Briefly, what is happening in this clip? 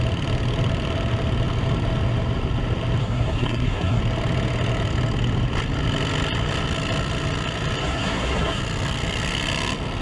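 Harley-Davidson V-twin engine running steadily at cruising speed under the rider, with wind rushing past.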